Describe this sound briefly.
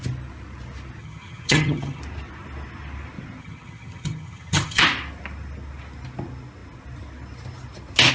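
Kitchen knife cutting peeled sweet potato into bite-size pieces on a wooden cutting board.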